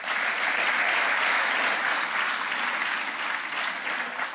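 Large audience clapping, starting abruptly, holding steady, then thinning out near the end.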